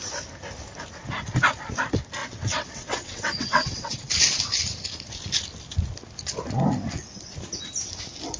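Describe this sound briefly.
Dogs moving along a leaf-strewn woodland path: quiet footfalls, paw steps and rustles.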